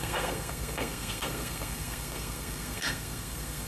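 A few light clicks and taps as a crocodile clip and test lead are handled against a plastic plug adapter, with one sharper click about two and a half seconds in.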